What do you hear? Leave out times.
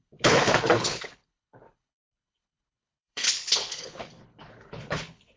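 Cured Kevlar-and-foam door panel cracking and crackling as it is pried free of its mould, in several noisy bursts of separation.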